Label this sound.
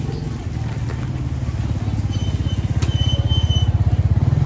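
motorbike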